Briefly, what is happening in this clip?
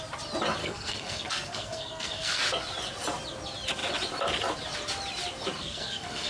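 Chickens clucking in the background.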